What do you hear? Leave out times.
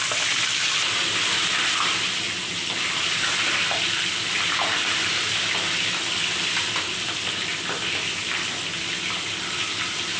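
Chicken drumsticks deep-frying in hot oil: a loud, steady sizzle with scattered pops.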